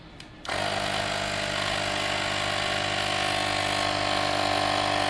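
Cordless rechargeable electric air compressor (tyre inflator) starting about half a second in and then running steadily and quite loudly, pumping air into a car tyre toward its 250 kPa set pressure.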